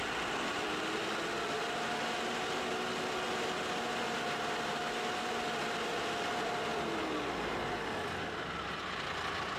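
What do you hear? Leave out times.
Mahindra 8560 tractor's diesel engine running hard while its front loader lifts against a chained load cell.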